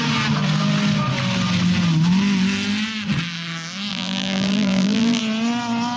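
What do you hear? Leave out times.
Engines of under-1600 cc autocross cars revving hard on a dirt track. The pitch climbs and falls as the drivers change gear and lift.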